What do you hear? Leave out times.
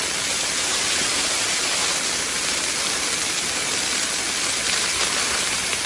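Heavy monsoon rain falling steadily: a dense, even hiss of rain with no let-up.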